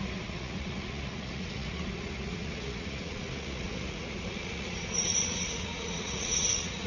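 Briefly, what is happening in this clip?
Freight train of container wagons rolling past, a steady low rumble of wheels on the rails.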